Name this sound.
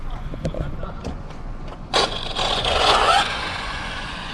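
RC car motor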